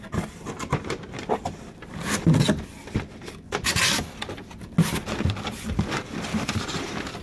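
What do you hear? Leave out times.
Brown kraft packing paper crumpling and rustling in irregular bursts as it is pulled and pushed about inside a cardboard shipping box, with the box's cardboard flaps being handled.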